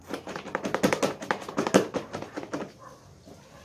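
A stopped electric hand mixer's metal beaters being knocked and worked clean of thick homemade soap over a plastic bowl: a fast, irregular run of sharp clicks and taps that stops about three seconds in.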